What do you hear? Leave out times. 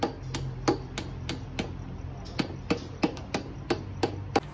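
A large metal cooking-oil tin being cut open, a cleaver hammering a knife blade through the tin's lid.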